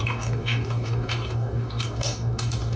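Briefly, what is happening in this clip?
A person chewing a mouthful of instant noodle soup with carrots, with many short, irregular wet mouth clicks. A steady low hum runs underneath.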